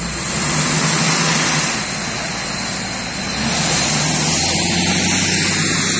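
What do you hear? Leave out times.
Heavy diesel engines of a wheel loader and a dump truck running steadily while they work, under a steady hiss.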